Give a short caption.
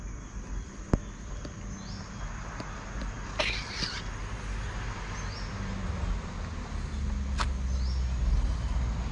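A motor vehicle passing on the road.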